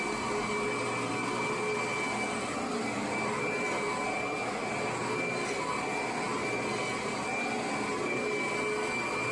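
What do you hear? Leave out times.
Kirby upright vacuum cleaner running steadily while pushed over carpet: a continuous motor drone with a constant high whine.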